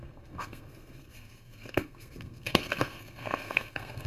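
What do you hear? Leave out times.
Gym chalk and cornstarch chunks crumbled and squeezed by hand, the powder sifting through the fingers: irregular soft crunching and crumbling.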